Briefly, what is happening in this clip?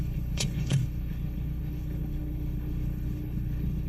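VW ALH 1.9-litre four-cylinder turbodiesel idling steadily, heard from inside the cabin.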